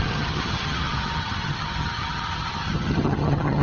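Mercedes M111 four-cylinder petrol engine idling, with a louder rough burst for about a second near the end. The owner hears valve clatter in it, in an engine with a blown head gasket.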